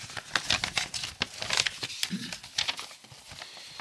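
Folded paper instruction sheet of a plastic model kit being unfolded and handled: a dense run of crisp paper rustles and crackles that thins out after about three seconds.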